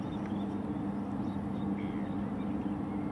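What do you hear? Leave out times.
A squid being reeled in and netted beside a kayak: faint water sounds and small handling noises from the rod and landing net over a steady low hum.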